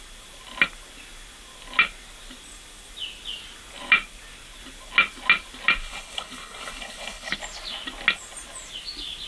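Carved wooden head's hinged wooden jaw clacking, a series of sharp, uneven clicks as it is worked open and shut.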